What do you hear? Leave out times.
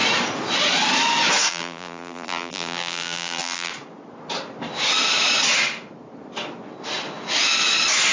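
Impact wrench spinning the car's wheel bolts in and out in about eight short bursts, some with a rising whine, over a steady shop background.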